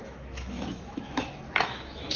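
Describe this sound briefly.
Spoon and dishes clinking, a string of short, sharp clicks and knocks, as spoonfuls of spice powder are measured out for a mutton marinade.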